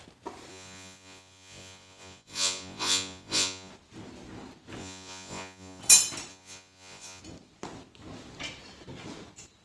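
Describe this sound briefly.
Scattered clinks, knocks and scrapes of a metal wok and utensils being handled at irregular moments, with one sharp clank late on the loudest.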